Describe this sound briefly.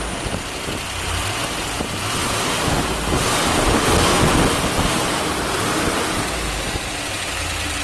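A 1963 Corvette's 327 small-block V8 runs freshly fired.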